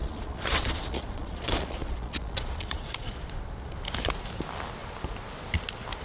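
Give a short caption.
Knife carving a wooden stake by hand. The blade cuts and shaves the wood in irregular scrapes and sharp clicks while the stake's end is bevelled and notched.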